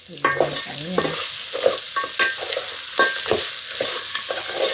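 Roasted meat sizzling in oil with tomatoes and onions in a stainless steel pan, starting a moment in, while a spoon stirs it, scraping and clinking against the metal pan.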